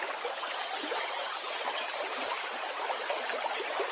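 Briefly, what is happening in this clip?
Forest stream rushing in small rapids over rock slabs: a steady, even rush of water with no let-up.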